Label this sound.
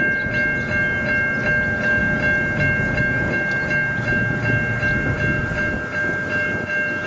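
freight train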